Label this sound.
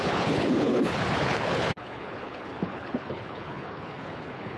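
footsteps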